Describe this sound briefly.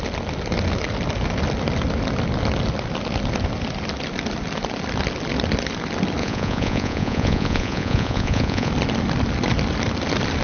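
Steady rushing noise of rain and wind outdoors.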